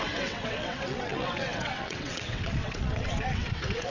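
Background chatter of several voices overlapping, players and spectators around a youth baseball field, with a low rumble of wind on the microphone.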